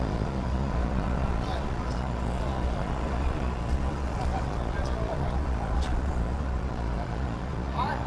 Zhongzheng District, Taipei - labor protests
labor protests, Sony PCM D50 + Soundman OKM II